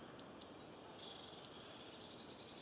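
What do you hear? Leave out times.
Small songbirds calling: a steady run of short, high chirps and tweets.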